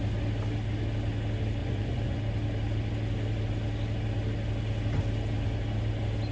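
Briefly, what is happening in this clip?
An engine idling steadily, a low even hum that holds unchanged throughout, with a couple of faint ticks.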